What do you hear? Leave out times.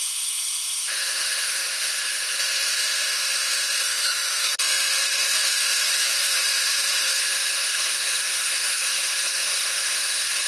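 Wood lathe spinning a wooden spindle while a hand-held turning chisel cuts it: a steady hiss of the cut over the lathe's motor whine.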